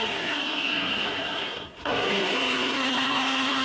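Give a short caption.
Ninja personal blender blending fine cornmeal with coconut milk and whole milk into a smooth porridge batter.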